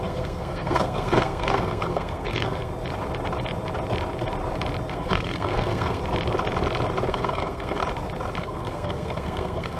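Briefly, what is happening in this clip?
Vehicle driving over a rough, rutted dirt road: a steady rumble of tyres and running gear, with frequent knocks and rattles as it jolts over the ruts.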